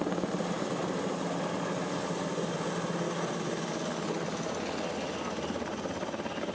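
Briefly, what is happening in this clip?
Military helicopter flying low overhead and away.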